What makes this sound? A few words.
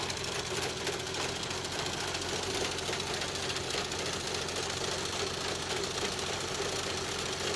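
tractor engine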